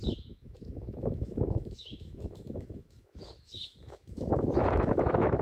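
House sparrow chirping: short high chirps every second or so, over a low uneven rumble, with a louder rushing noise in the last second or so.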